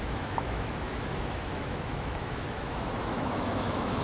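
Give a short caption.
Outdoor riverside city ambience: a steady low rumble of wind buffeting the microphone mixed with distant traffic.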